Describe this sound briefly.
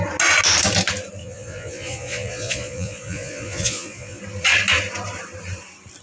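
Kitchen knife cutting through a rolled roti and knocking against a metal serving tray.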